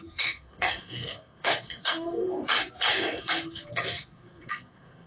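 Spoons clinking and scraping against plates as people eat, about a dozen short, irregular clicks and scrapes.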